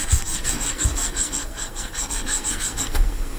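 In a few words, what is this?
drawing tablet stylus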